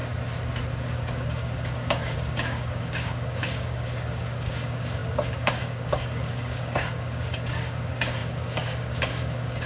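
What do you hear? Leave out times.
Wooden spatulas stirring and tossing small dried anchovies in a nonstick pan, with irregular light clicks and taps of wood on the pan and the dry fish rustling, over a steady low hum.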